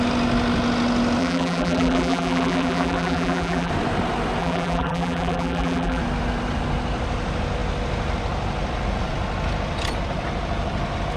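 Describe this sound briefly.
1959 Massey Ferguson 65 tractor's 3.3-litre four-cylinder diesel engine running steadily.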